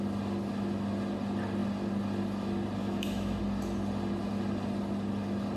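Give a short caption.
Steady low electrical hum from room equipment.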